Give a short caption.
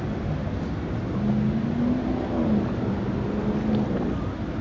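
Engines of speedboats running past at speed.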